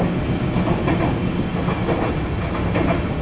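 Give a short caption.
Running sound inside a Sotetsu 8000 series electric train with Hitachi GTO-VVVF traction equipment.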